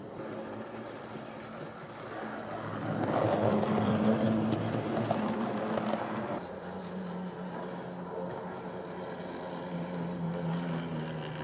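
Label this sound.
locomotive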